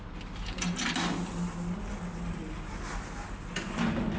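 Token dropping into the slot of a coin-operated metal turnstile, with clicks about a second in and a louder clunk near the end as the turnstile arm is pushed round. A steady low mechanical hum runs underneath.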